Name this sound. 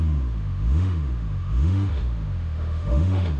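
UTV engine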